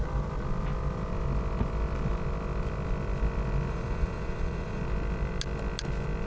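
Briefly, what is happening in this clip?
Laptop cooling fan whose bearings are failing, a steady hum made of several tones.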